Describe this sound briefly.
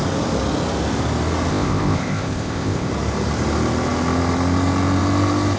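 Motorcycle engine pulling away and accelerating.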